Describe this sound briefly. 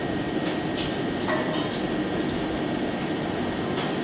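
Steady hum of kitchen ventilation.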